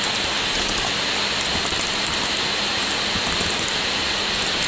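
Typing on a computer keyboard: irregular quick keystrokes over a steady background hiss, as values are entered into form fields.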